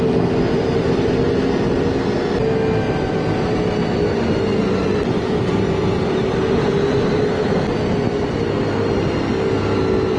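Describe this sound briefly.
ATV engine running under the rider as the quad pulls away and is ridden along a road.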